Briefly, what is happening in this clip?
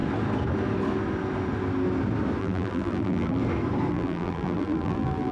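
JR Kyushu 103 series electric train running inside the car, its MT55 traction motors whining with a pitch that falls steadily as the train slows into a station.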